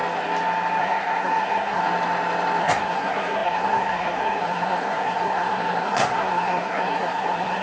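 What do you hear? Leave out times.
STARWIND SPM5185 stand mixer running, its flat beater creaming soft butter with honey in a steel bowl.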